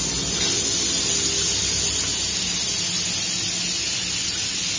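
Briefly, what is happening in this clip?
Butter sizzling in a hot frying pan.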